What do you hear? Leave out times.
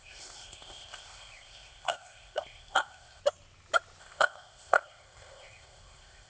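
Wild turkey yelping.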